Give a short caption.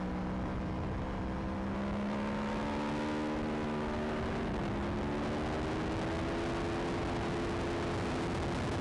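Aprilia Tuono V4R's 1000 cc V4 engine under way, heard from on the bike over heavy wind noise.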